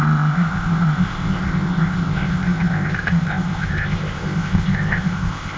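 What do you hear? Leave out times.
A 4x4's engine running at low, steady revs as the vehicle creeps along a rough dirt track, giving a constant low hum.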